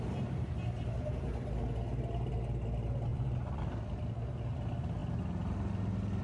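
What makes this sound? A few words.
car engine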